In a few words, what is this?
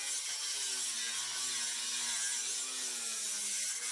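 angle grinder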